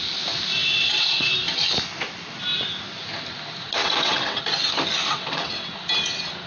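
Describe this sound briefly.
A flat metal spatula stirs and scrapes a thick prawn and pumpkin curry around a metal kadai over a gas flame, and the food sizzles.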